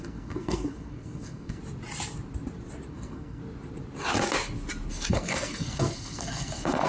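Cardboard box being handled and opened: a few light taps and rustles, then a busier run of sharp cardboard clicks and scrapes from about four seconds in as the flap is lifted and the contents are pulled out.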